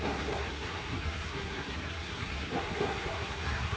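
A steady low rumble throughout, with a few soft, short calls from the waterfowl, about half a second in and again around three seconds in.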